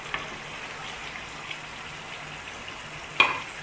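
Masala gravy sizzling in a frying pan as beef koftas are added, with a small click early and one sharp knock against the pan about three and a half seconds in.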